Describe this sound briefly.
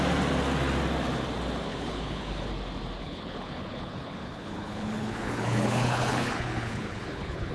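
Jet engine noise from Airbus A330 airliners landing and taking off: a steady rushing with low engine hums that swell and fade, loudest a few times as aircraft pass.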